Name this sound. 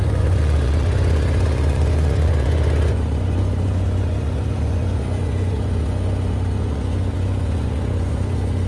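tractor engine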